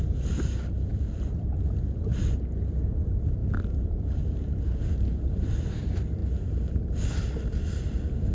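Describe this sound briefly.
Wind buffeting the microphone in a steady rumble.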